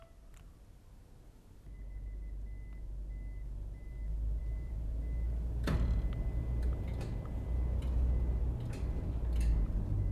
vianden, trinitarier church, bells
At the bellroof - a second recording of the same church bells - this time with OKM headphone microphones.
Vianden, Trinitarier-Kirche, Glocken
Im Glockendach der Kirche. Das Klicken des elektrischen Schalters, dann die Glocken der Trinitarier-Kirche.
Vianden, église de la Sainte-Trinité, cloches
A l’intérieur du clocher de l’église. Le cliquetis du panneau de contrôle électrique puis les cloches de l’église de la Sainte-Trin
Project - Klangraum Our - topographic field recordings, sound objects and social ambiences